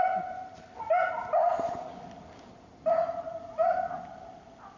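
Beagle baying on a rabbit's track: five drawn-out bawls at a steady pitch, each trailing off, the hound giving tongue as it runs the rabbit alone.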